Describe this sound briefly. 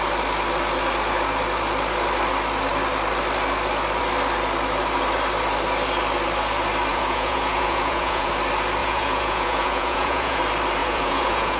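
Bottle capping machine running.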